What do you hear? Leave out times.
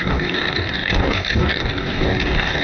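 Benelli Huanglong 600 motorcycle's inline-four engine running steadily on the road, with wind rushing over the microphone.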